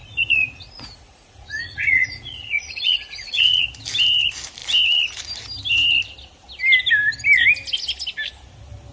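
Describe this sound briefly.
Small birds chirping and twittering in rapid, overlapping bursts.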